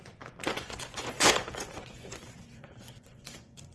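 A plastic cookie pouch being torn open by hand, crinkling and crackling in irregular bursts. The loudest crackle comes about one and a half seconds in, then smaller crinkles.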